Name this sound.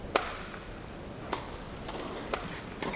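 tennis ball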